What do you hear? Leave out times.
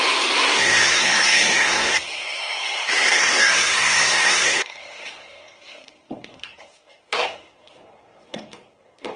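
Angle grinder with a thin cut-off disc cutting through the rusty sheet-metal lip of a car's rear wheel arch.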